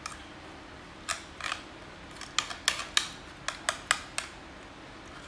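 Metal spoon clicking and scraping against a ceramic plate as food is scooped up: a few sharp clinks, then a quick run of about ten in the second half.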